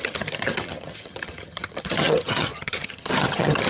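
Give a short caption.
Plastic packaging crinkling and tearing, in irregular crackles, as a boxed toy quadcopter is pulled out of its shipping bag.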